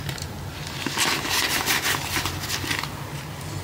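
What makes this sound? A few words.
paper rustling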